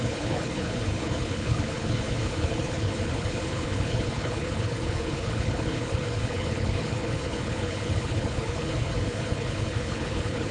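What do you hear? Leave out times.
A motor-driven machine, likely part of a water-pipe test rig, running steadily with a constant mid-pitched hum and hiss.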